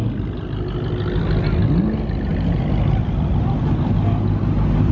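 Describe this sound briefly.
Car engines idling steadily, mixed with wind rumble on a sensitive camera microphone that was damaged in a drop.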